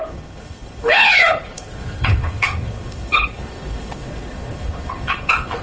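Rose-ringed parakeet calling: a short call at the start, a loud call about a second in that rises then falls in pitch, then a scattering of short, clipped calls.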